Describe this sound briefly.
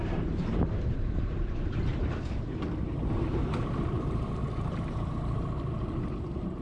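Boat motor running steadily.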